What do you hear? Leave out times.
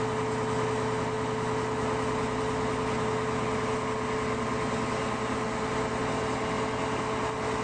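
Claas Lexion combine harvester running steadily, heard from inside its metal grain tank: a constant engine hum with a steady whine over it.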